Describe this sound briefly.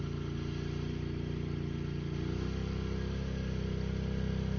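Snorkelled ATV engine running under changing throttle while riding.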